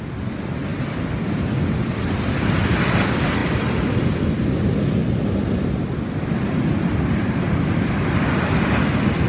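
Big ocean waves breaking and surf washing in, a steady rushing noise that swells about two and a half seconds in and again near the end. Wind buffets the microphone, adding a low rumble.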